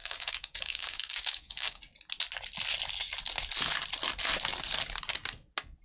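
Foil wrapper of a 2020 Panini Mosaic football hobby pack crinkling as it is torn open by hand. The loudest moment is a sharp tear about two-thirds of the way through, and the sound stops shortly before the end as the cards come out.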